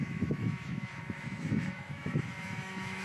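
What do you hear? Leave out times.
Radio-controlled model airplane's motor whining in a steady, many-toned drone as it makes a low pass overhead.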